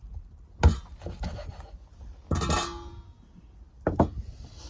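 A steel meat cleaver chops a whole fire-singed chicken on a wooden chopping board. There is one hard chop about a second in, then a ringing metallic clatter about halfway through, then two quick chops near the end.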